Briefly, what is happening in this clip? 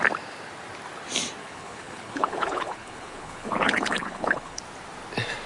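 Water splashing and sloshing around swimmers' bodies in several short bursts.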